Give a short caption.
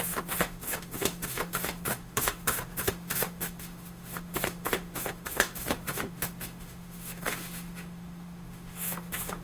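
Tarot deck being shuffled by hand: runs of rapid card clicks broken by short pauses, over a steady low hum.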